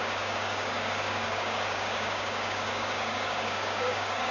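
Biogas-fuelled engine generator set running steadily, a loud continuous drone with a constant low hum underneath. The set is turning out 50 Hz power.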